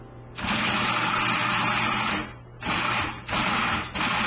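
Electric food processor motor running for about two seconds, then pulsed three more times in short bursts, chopping a raw salmon, breadcrumb and egg mixture.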